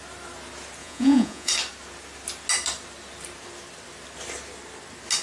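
A spoon clinking and scraping against a bowl of rice and sinigang soup several times while she eats, with a short hummed "hmm" about a second in.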